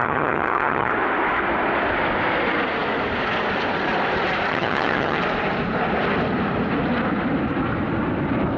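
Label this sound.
jet aircraft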